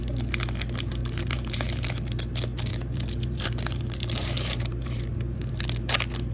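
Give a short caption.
Foil Pokémon trading card booster pack being torn open and crinkled in the hands.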